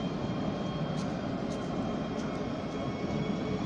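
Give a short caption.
Alstom Citadis tram passing at close range: a steady rumble of its wheels on the rails with thin, high electric whines from its traction equipment.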